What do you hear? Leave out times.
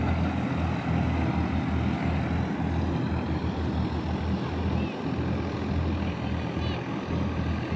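Swaraj 855 FE tractor's three-cylinder diesel engine running steadily as it works a flooded paddy field.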